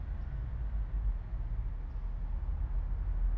all the mornings of the ... - aug 25 2013 sunday 09.34
Maribor, Slovenia, 25 August 2013